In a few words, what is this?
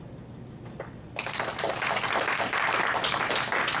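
applause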